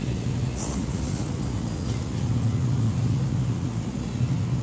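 Cat purring close to the microphone: a steady low rumble that swells and eases every second or so, with a brief faint rustle about a second in.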